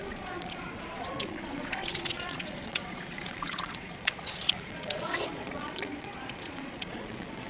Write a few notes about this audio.
Koryto Ulica Szeroki Dunaj, Warszawa